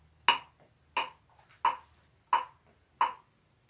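Metronome clicking at 88 beats per minute: about six short, evenly spaced clicks.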